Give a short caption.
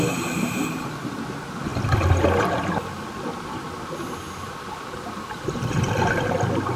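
Scuba diver breathing through a regulator underwater.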